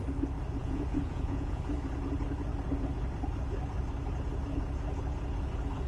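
Steady low rumble of a truck engine heard from inside the cab, with a steady hum running under it. A brief loud noise fades out right at the start.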